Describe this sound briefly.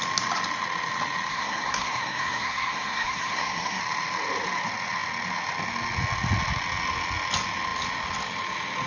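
Motorized marble run running: a steady mechanical whine from the lift, with scattered sharp clicks as the marbles go along the track.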